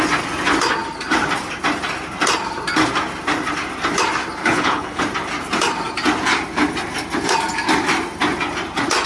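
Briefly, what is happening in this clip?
Bucyrus-Erie 22W cable tool drilling rig working.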